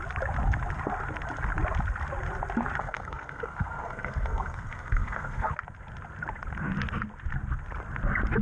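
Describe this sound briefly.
Muffled underwater water noise picked up by a GoPro Session camera held just below the surface, with a low rumble and many scattered sharp clicks and crackles.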